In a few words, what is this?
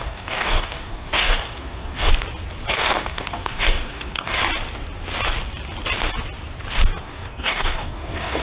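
footsteps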